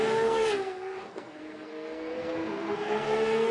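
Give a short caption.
Ferrari XX-programme track cars (FXX, 599XX, FXX K) with V12 engines running hard at racing speed. The engine note climbs through each gear and drops sharply at every upshift, about a dozen times.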